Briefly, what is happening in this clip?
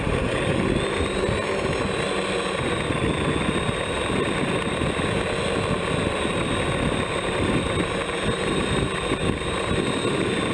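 Multirotor drone's brushless motors and propellers whirring loudly and continuously, heard from a camera mounted on the craft, the pitch drifting up and down with throttle changes.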